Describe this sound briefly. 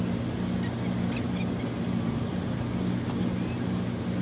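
A steady low machinery hum.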